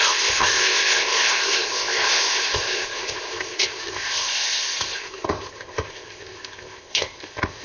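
Beef and onions sizzling in a pot while being stirred, with strained tomatoes just added. The sizzle dies down about five seconds in, and a few sharp knocks follow.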